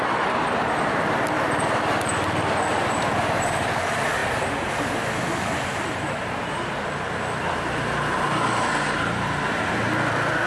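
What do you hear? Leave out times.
Steady noise of passing motor traffic, swelling and fading.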